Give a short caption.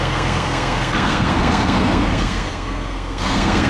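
A two-wheel-drive John Deere tractor's diesel engine running steadily as it pulls out.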